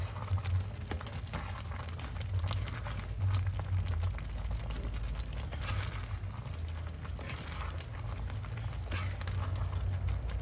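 Thick tamarind-and-sugar mixture bubbling in a pan as it is stirred and folded with a wooden spatula, giving scattered soft clicks, pops and scrapes over a steady low hum.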